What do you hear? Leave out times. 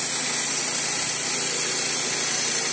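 Woodland Mills HM122 portable bandsaw mill's 7 hp engine running steadily under load while its band blade cuts a board from a sycamore slab.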